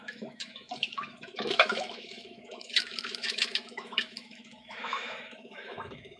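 Aquarium water sloshing and bubbling in a partly drained tank: irregular splashes and drips come and go in short bursts over a faint steady hum.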